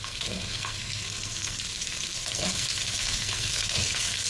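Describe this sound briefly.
Asparagus spears sizzling in olive oil in a hot frying pan, with short sharp clicks of metal tongs against the pan as the spears are turned.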